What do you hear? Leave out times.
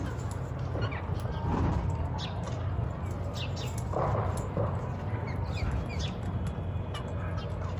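Wild parakeets calling.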